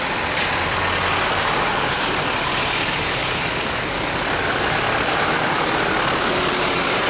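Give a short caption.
A convoy of military trucks and light utility vehicles drives past one after another, engines running and tyres hissing on a wet road.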